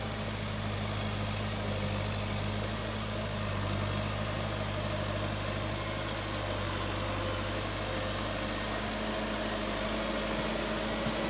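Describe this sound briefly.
Massey Ferguson 3065 tractor's diesel engine running steadily at low revs, growing louder as the tractor comes closer.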